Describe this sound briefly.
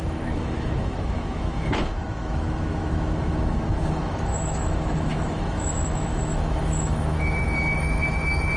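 Steady low rumble of road traffic.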